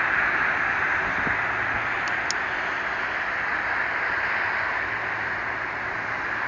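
A Lockheed C-130J Super Hercules on its takeoff run, its four Rolls-Royce AE 2100D3 turboprops at takeoff power, giving a steady propeller drone with a low hum under it. The sound fades slowly as the aircraft rolls away and lifts off near the end.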